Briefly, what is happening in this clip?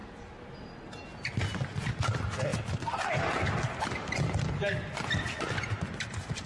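Badminton rally: the shuttlecock is hit back and forth with sharp racket strikes and quick footwork on the court, under a crowd that shouts and cheers in swells.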